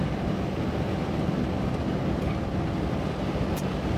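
Steady road and engine noise inside a moving car, with a constant low hum.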